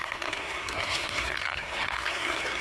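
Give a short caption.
Small waterfall rushing and splashing right at the camera.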